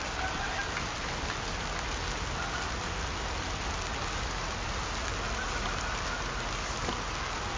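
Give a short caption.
Steady city background noise: a low rumble of distant traffic under a constant hiss.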